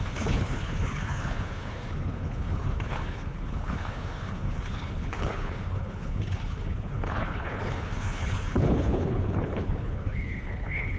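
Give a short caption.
Ice hockey practice on a rink: skates scraping the ice, with sticks and pucks clattering and knocking.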